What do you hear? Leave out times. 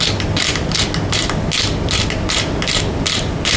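Pepper mill grinding black pepper.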